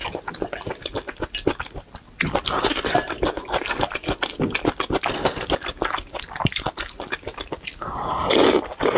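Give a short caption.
A person chewing and crunching on food from a bowl of spicy hotpot. Many small wet mouth clicks run on steadily, with louder bites a few times.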